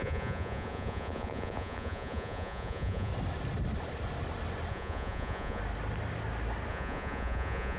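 Steady rushing noise of rain and floodwater, heard from a vehicle driving along a flooded street. A low engine rumble grows stronger in the second half, and a short horn-like tone sounds at the very start.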